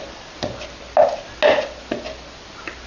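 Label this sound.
spatula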